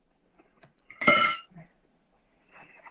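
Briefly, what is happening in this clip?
A man's stifled laughter: a few quick snickers.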